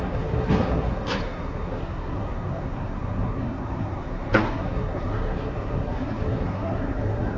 berlin: kiehlufer - A100 - bauabschnitt 16 / federal motorway 100 - construction section 16: treatment company to manage secondary raw materials
excavator with clamshell attachment sorting scrap
the motorway will pass the east side of this territory
the federal motorway 100 connects now the districts berlin mitte, charlottenburg-wilmersdorf, tempelhof-schöneberg and neukölln. the new section 16 shall link interchange neukölln with treptow and later with friedrichshain (section 17). the widening began in 2013 (originally planned for 2011) and shall be finished in 2017.
sonic exploration of areas affected by the planned federal motorway a100, berlin.
february 2014
Berlin, Germany, 18 February 2014, ~14:00